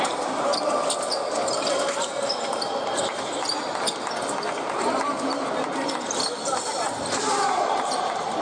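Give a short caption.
Busy sports-hall ambience of many indistinct voices, with fencers' feet stamping and thudding on a metal piste and short sharp clicks scattered through.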